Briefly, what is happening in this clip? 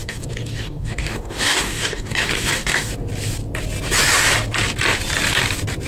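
Gritty crushed-concrete sand crunching and rasping as hands squeeze, rub and crumble it in a plastic bucket, in irregular handfuls.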